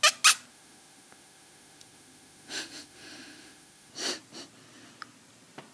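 Short, sharp puffs of breath like snorts or nasal exhales: two quick loud ones just under half a second in, then three softer ones a few seconds later, with a faint rustle in between and two light clicks near the end.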